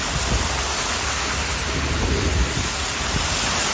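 Cars driving through floodwater on a rain-soaked street, their tyres splashing through the water as rain falls. Gusts of wind rumble unevenly on the microphone.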